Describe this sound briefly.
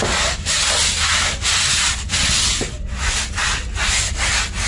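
Stiff-bristled deck brush scrubbing wet, soapy concrete in quick repeated strokes, with a couple of brief pauses.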